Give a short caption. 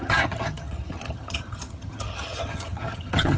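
Close-up chewing of crispy honey-glazed fried chicken, with irregular crisp crunches as the coating breaks.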